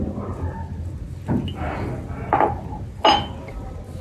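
Three light knocks and clinks on a stainless steel pot, about a second apart, the last one the loudest with a short ring.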